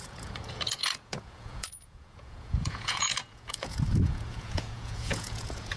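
Metallic clicks and clinks of a bolt-action rifle being loaded: cartridges handled and the bolt worked, with a dull knock about three and a half seconds in.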